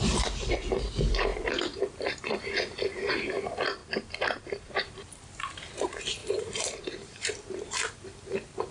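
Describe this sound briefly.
Close-miked biting and chewing of a soft maple-syrup muffin.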